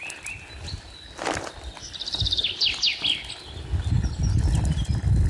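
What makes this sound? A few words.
bird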